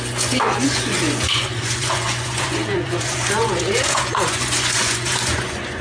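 Unpacking sounds as a new air compressor is handled: a few sharp clinks and knocks from its parts and accessories, with some squeaky rustling of packaging, over a steady low hum.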